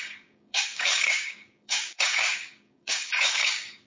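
Uberti 1873 lever-action rifle being levered and dry-fired over and over with a laser training cartridge chambered: sharp metallic clacks of the lever and the falling hammer. The clacks come in quick clusters a little more than a second apart, four times.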